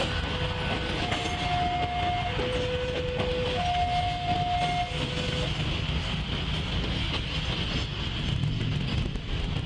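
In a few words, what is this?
level crossing alarm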